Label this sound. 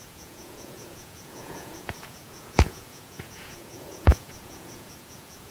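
cricket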